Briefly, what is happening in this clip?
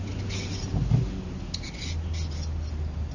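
Metal vegetable peeler scraping the skin off a raw carrot in a series of short strokes.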